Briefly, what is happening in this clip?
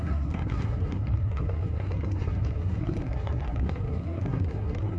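Steady low rumble of a car's engine and tyres on a wet road, heard from inside the cabin, with scattered ticks of raindrops hitting the glass.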